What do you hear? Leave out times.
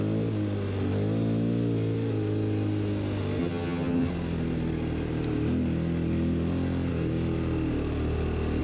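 Linhai 300 ATV's single-cylinder four-stroke engine running while the quad is ridden, its pitch rising and falling repeatedly with the throttle.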